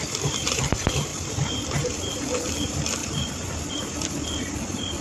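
Two sharp clicks close together about a second in, over faint, evenly repeated high chirps, about one every 0.6 s, typical of a cricket.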